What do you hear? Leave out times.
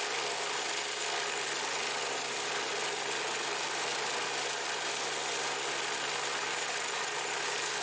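Agusta A109 twin-turbine rescue helicopter hovering close by: a steady high turbine whine over the thrum of the main rotor, unchanging in level.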